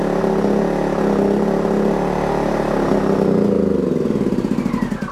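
Mickey Blu portable inverter generator running with its fuel turned off, starting to stumble and surge about three seconds in, then slowing with a falling whine and dying near the end as it runs out of fuel.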